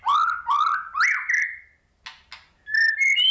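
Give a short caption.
White-rumped shama (murai batu) singing.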